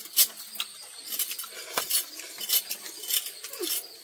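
Irregular light clicks and clinks of a meal being eaten, spoons knocking against a metal cooking pot and bowls, about a dozen in four seconds.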